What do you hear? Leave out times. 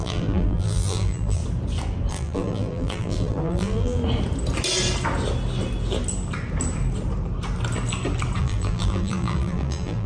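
Close-up eating sounds of a man eating a platter of spicy Korean instant noodles: loud slurps and mouth noises, with a metal fork against the steel platter.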